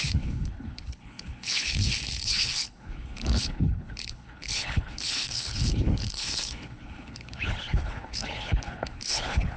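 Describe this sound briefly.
OXGN Musky fishing reel working against a hooked fish: its drag and gears clicking and whirring in irregular runs as the fish pulls.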